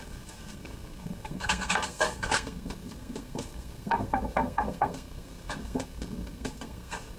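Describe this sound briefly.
A stiff sheet being bent and folded by hand, giving short clusters of crackles and taps.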